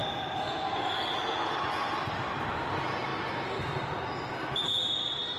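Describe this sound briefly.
Basketball game in a large echoing sports hall: a ball bouncing and sneakers squeaking on the court over a steady background of distant voices.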